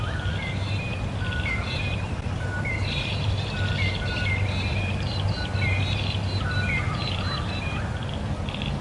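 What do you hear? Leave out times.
Many birds chirping and calling at once, a continuous chorus of short, overlapping chirps and whistled notes, over a low steady rumble.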